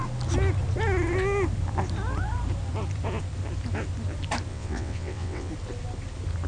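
American pit bull terrier puppies whimpering and squeaking, with one longer wavering whine about half a second in and shorter squeaks after it, over small rustles and a low steady hum.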